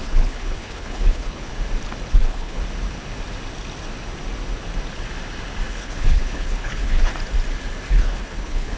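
Wind buffeting an action camera's microphone in uneven gusts, heard as a low rumble, with a few faint ticks over it.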